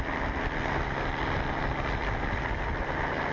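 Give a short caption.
Helicopter in steady flight, heard from inside its open-door cabin: a constant, even drone of engine and rotor mixed with rushing wind.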